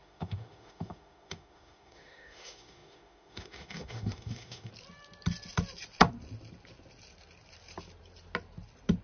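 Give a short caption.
A large kitchen knife cutting up a raw chicken on a wooden chopping block: irregular sharp knocks of the blade on the wood, a few of them loud, with quieter slicing and handling of the meat between.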